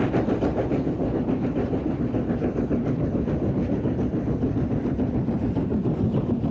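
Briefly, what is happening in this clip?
Southern Railway N15 'King Arthur' class 4-6-0 No. 777 Sir Lamiel hauling a train past at speed.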